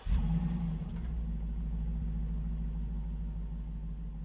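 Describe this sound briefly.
V8 engine of a Hummer H2 stretch limousine starting: a short crank.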